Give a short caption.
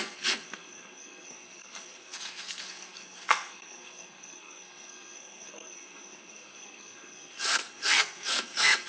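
Cordless drill/driver working through a rubber tread strip into a plastic mower wheel.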